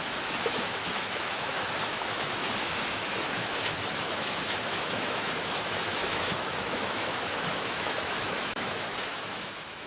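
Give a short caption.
Sea surf.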